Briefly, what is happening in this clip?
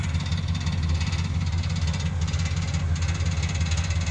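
Engine of a square-body Chevrolet pickup idling steadily.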